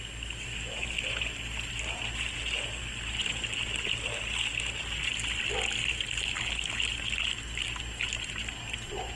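Boiling water from a kettle pouring in a stream onto the ice of a frozen bird bath, splashing and spattering with many small crackles. It builds a second or two in and dies away near the end as the pour stops.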